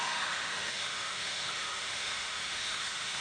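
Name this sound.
model train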